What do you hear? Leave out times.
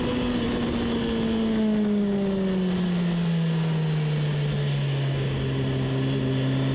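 Car engine lapping a race track at speed.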